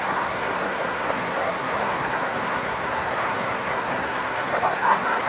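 Waterfall: water pouring down a rock face with a steady, even rush.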